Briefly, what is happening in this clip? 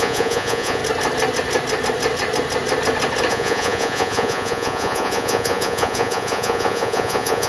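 A 14-inch PCD flycutter on a vertical milling machine, spinning at about 600 RPM and taking a cut across an aluminum engine-block deck at maximum table feed: a rapid, regular ticking of the insert striking the metal over a steady machine hum.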